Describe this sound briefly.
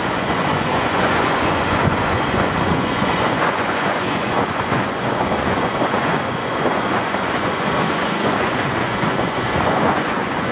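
Motorcycle riding on a wet road: engine running under steady wind noise on the microphone and tyre and traffic noise.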